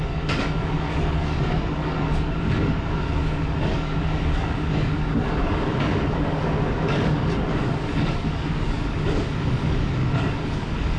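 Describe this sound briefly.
Diesel railcar running along the line: a steady engine drone under rolling wheel noise.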